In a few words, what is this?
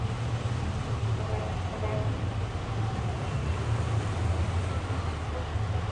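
engine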